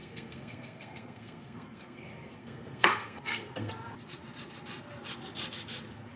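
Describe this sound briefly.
Kitchen knife cutting a firm, half-ripe mango on a wooden cutting board.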